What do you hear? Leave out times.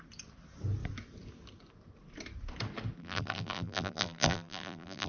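Typing on a computer keyboard: a few scattered keystrokes.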